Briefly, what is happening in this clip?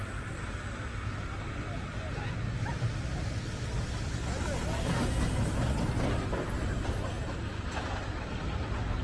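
Small family roller coaster train rolling along its steel track and passing close by.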